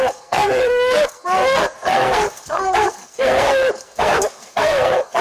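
Treeing walker coonhounds barking loudly and close, a rapid run of about ten barks with some calls overlapping.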